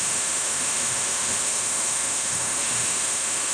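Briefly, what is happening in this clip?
Steady hiss of air blasting from a nozzle onto a small end mill cutting an aluminium block on a CNC mill, with the spindle and cut running underneath.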